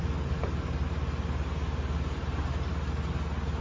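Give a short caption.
Steady low mechanical hum of a running appliance motor, unchanging throughout.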